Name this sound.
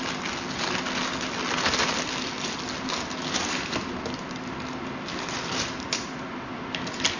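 plastic bag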